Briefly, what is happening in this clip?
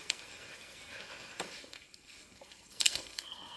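A person chewing and smacking lips on a mouthful of lamb, potatoes and cabbage, close to the microphone.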